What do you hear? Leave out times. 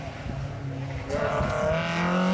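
Peugeot 205 rally car's engine pulling hard as the car approaches and passes.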